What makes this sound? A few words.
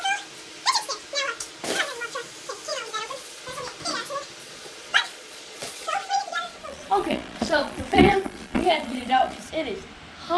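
car engine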